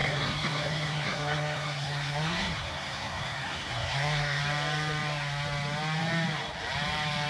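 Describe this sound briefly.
Chainsaw running through a cut in a palm trunk, its engine pitch rising and falling as it bogs and revs.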